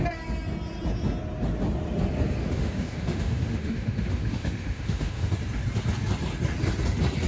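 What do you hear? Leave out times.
A train passing, its wheels on the rails making a dense continuous rumble with fine rapid clatter.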